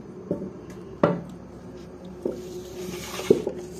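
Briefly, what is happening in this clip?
Stainless steel bowl clinking and knocking: four sharp strikes with a short metallic ring.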